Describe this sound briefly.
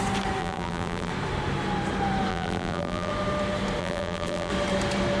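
DB Class 425 electric multiple unit approaching and slowing, its traction motors whining in several tones that fall slowly in pitch over a steady low hum.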